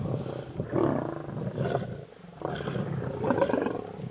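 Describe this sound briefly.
A pride of lions growling in irregular, overlapping bouts while feeding together on a buffalo carcass.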